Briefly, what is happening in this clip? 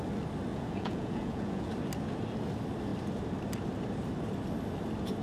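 Steady cabin roar of an Airbus A330-300 in its climb after takeoff, heard inside the cabin: the Rolls-Royce Trent 700 engines and rushing air make a deep, even rumble. A few faint ticks sound through it.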